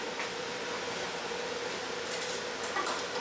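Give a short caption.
Metal clinking on a steel welding table as a TIG torch and a chainsaw chain are handled: a few sharp clinks.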